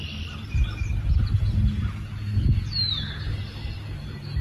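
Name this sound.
bird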